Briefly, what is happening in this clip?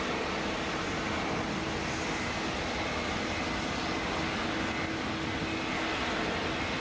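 Jet engines of a McDonnell Douglas DC-10 airliner running loud and steady during the landing rollout.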